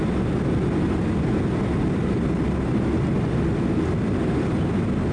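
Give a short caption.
Steady loud rumble of a Japan Airlines Boeing 767-300 jet.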